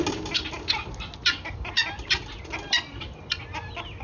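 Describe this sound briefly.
Chickens clucking and calling with many short, sharp notes in an uneven run.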